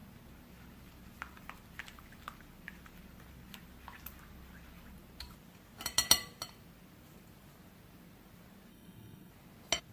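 Light kitchen clicks and clinks: a silicone spatula tapping and scraping a ceramic bowl, then a quick cluster of clinks from a stainless mesh sieve against a glass bowl, and one sharp clink near the end as a ceramic bowl of flour touches the sieve.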